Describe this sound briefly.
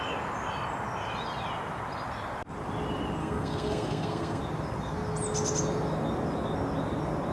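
Outdoor background noise with birds chirping and calling on and off.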